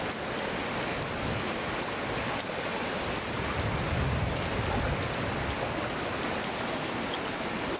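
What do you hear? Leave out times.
A river in spate after heavy rain: muddy floodwater rushing past in a steady, dense wash of water noise.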